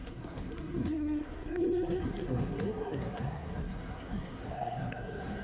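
Seoul Metro Line 5 subway train heard from inside the carriage, its electric traction motors whining as it gathers speed: a steady tone that starts rising in pitch about a second in and keeps climbing. Under it is a low rumble with a few sharp clicks.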